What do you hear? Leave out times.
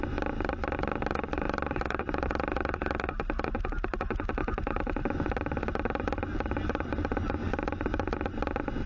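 Boeing 737 flight-deck noise at takeoff and initial climb: a loud, continuous rush of engine and airflow noise.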